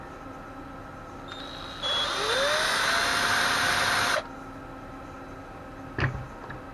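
Small cordless drill spinning up with a rising whine and running for about two seconds, drilling a balancing hole into the plastic impeller of a small cooling fan, then stopping abruptly. A single knock follows about two seconds later.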